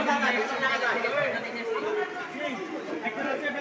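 Several people talking at once: overlapping, indistinct chatter.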